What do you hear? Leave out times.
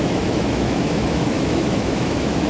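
Waterfall: steady, unbroken rushing water, with no change in level.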